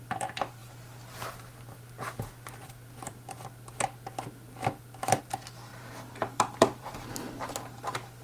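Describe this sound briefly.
Irregular small clicks and taps of a Phillips screwdriver turning out the screws of a laptop's bottom cover, with hands handling the laptop.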